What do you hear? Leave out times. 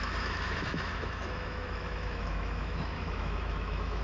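Caterpillar hydraulic excavator's diesel engine running steadily.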